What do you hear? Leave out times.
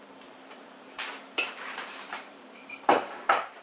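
Metal kitchen utensils clinking against a non-stick pan and dishes.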